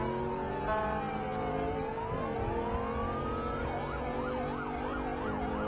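Police siren sounding: a slow wail falls and then rises, and about three and a half seconds in it switches to a fast yelp, about two and a half sweeps a second.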